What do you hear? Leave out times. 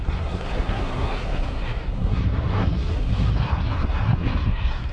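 Wind buffeting the microphone.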